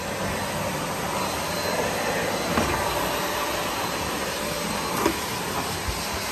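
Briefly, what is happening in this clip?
Vacuum cleaner running steadily.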